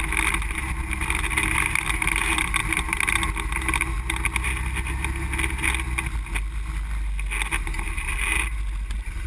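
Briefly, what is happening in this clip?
Off-road vehicle engine running steadily while driving along a dirt trail, with a constant low rumble.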